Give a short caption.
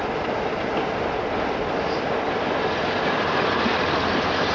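Diesel-hauled freight train passing steadily, with the locomotives' engines running and wheels clicking over the rail joints.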